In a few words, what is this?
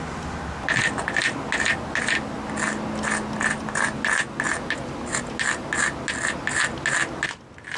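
rock scratching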